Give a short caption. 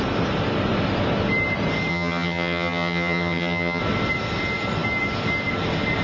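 Forklift truck with a reel clamp attachment at work in a steady, loud industrial drone.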